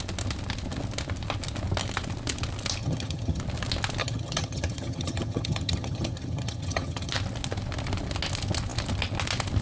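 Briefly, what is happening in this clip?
Apple Pencil tip tapping and scratching on an iPad's glass screen while drawing: sparse, irregular light clicks over a faint low hum.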